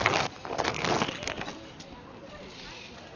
Soundscapes > Urban
20251118 CasaBloc HajraAllisonEsmeralda
Urban Ambience Recording in collab IE Tramunta, Barcelona, Novembre 2025. Using a Zoom H-1 Recorder. In the context of "Iteneraris KM.0" Project.
SoundMap, Ambience, Urban